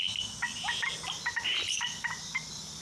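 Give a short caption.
Frog chorus of yellow treefrogs.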